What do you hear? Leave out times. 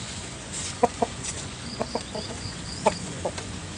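Bare-headed rooster giving a few short, low clucks, some in quick pairs.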